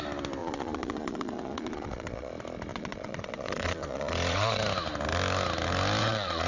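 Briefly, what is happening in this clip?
Oshima 2PS earth auger's 54 cc two-stroke engine driving a 300 mm spiral bit into sandy soil.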